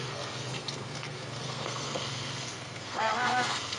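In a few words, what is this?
water splashing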